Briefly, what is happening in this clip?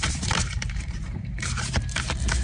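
A deck of oracle cards being shuffled by hand.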